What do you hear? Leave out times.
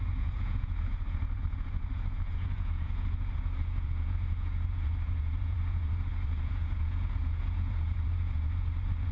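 Yak-52's nine-cylinder Vedeneyev M-14P radial engine running steadily at low power on the ground, heard from inside the cockpit with the propeller wash rushing past.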